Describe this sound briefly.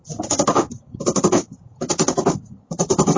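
Hammer tapping nails into a plywood box top.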